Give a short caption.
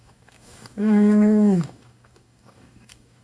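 Close-up eating sounds of biting into a chocolate-covered strawberry.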